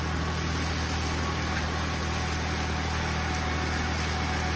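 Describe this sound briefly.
Farm tractor engine running steadily as it drives a tractor-mounted, belt-and-pulley mower cutting down strawberry plants in the row, with a deep, even hum.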